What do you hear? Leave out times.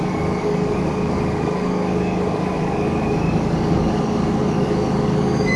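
A steady machine-like whir with a faint hum and a thin high whine that drifts slowly upward in pitch.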